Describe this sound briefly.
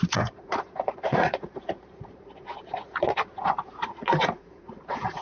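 Cardboard trading-card hobby box and its foil-wrapped card packs being handled: scattered rustles, taps and scrapes.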